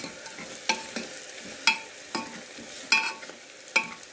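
Onions and spices sizzling in hot oil in an open pressure cooker while a metal ladle stirs them, its edge clinking and scraping against the pot wall about once or twice a second.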